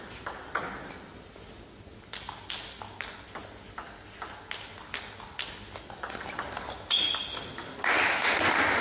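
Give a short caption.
Scattered light clicks and taps of a table tennis ball being bounced and handled between points.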